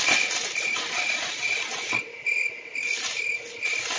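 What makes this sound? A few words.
arc welder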